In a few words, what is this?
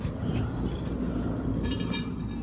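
angle grinder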